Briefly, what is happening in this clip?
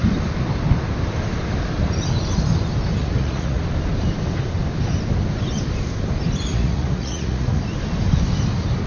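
Wind buffeting the microphone of a camera carried on a moving bicycle, a steady low rumble, with short high bird chirps scattered through it.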